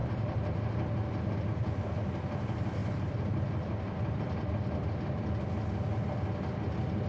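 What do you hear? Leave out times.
Cummins ISL9 straight-six diesel engine of a NABI 40-SFW transit bus running steadily, heard from the rear seats close to the engine, with a low drone and a steady higher tone at an even level.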